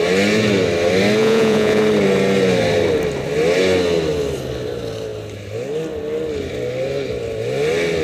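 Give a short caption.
2013 Ski-Doo Summit X 800R E-TEC two-stroke twin snowmobile engine revving up and down again and again while riding through deep snow.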